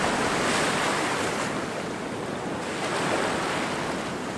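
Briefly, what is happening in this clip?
Small waves washing up a sand and pebble beach among rocks, in about five slow surges that swell and fade.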